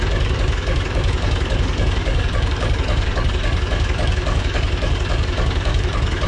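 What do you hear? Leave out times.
UTB tractor's diesel engine running steadily at low revs as the tractor moves slowly forward.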